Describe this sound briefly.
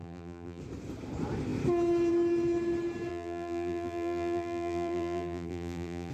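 Indian Railways WAG-9 electric freight locomotive horns sounding several long blasts in the first two-thirds, at a few different pitches, one sliding slightly lower. From there on comes the steady rumble and clickety-clack of a long freight train's wagons rolling past at speed.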